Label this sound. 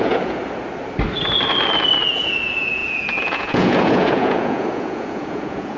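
fireworks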